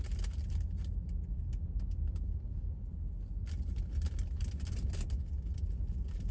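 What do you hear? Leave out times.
Car cabin sound while driving on a snow-covered road: a steady low rumble of engine and tyres.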